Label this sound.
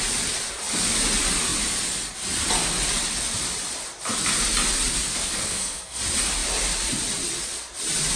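paint roller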